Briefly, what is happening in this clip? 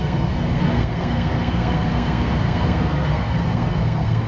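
Articulated city bus's diesel engine droning steadily under way, heard inside the passenger cabin.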